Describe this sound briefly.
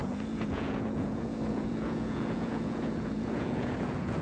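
Snowmobile engine running under way.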